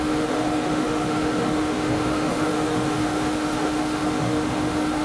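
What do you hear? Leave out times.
Shop vacuum running at a suction nozzle beside a drill press whose plug cutter is boring wooden plugs: a constant hum with a rushing of air, steady throughout.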